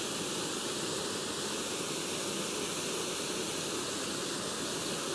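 Small waterfall pouring down a narrow rock chute into a pool: a steady, even rush of falling water.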